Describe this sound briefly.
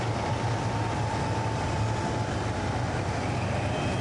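A column of tanks and armoured military vehicles driving past: heavy engines running steadily with a deep hum, and a high, thin whine that wanders up and down in pitch.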